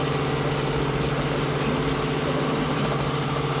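Helicopter engine and rotor noise heard through the onboard microphone, a steady hum with a fast, even beat.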